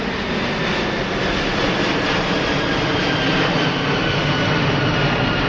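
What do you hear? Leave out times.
A jet airliner passing low overhead.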